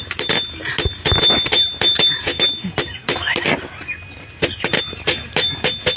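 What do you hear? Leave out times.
Hand hammer striking red-hot leaf-spring steel on a steel post anvil during forging.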